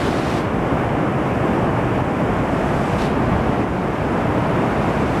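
River rapids rushing in loud, steady white water, the foaming current pouring past a bridge pier.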